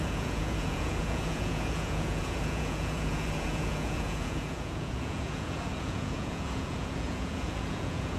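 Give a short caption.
R188 subway trains running along elevated track into the station: a steady rumble of steel wheels on rail with a low hum from the traction motors.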